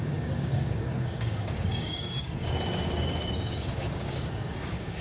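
Steady low rumble of a running vehicle, with a few short high-pitched tones in the middle.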